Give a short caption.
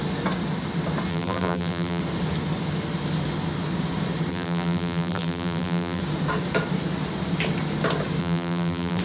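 Food sizzling as it fries, a steady hiss over a constant low hum, with scattered sharp clicks and taps.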